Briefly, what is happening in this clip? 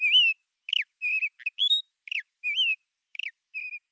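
Ant-eating chat calling.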